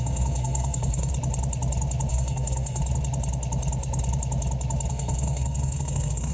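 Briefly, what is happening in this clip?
Dual-carbureted 1600cc air-cooled flat-four engine of a Porsche 356 Speedster replica idling steadily, with an even beat.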